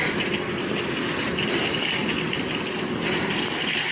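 Steady, quiet outdoor ambience of a parking lot: an even wash of distant traffic and surroundings, with a light high hiss joining about halfway through and a few faint ticks.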